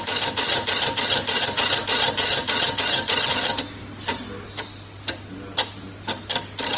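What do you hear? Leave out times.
Electromechanical seven-segment display board from an old petrol pump, its segments clicking over as it runs through its display patterns.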